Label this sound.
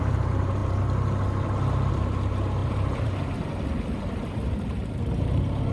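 outboard motor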